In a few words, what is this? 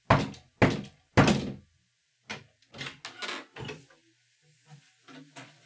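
door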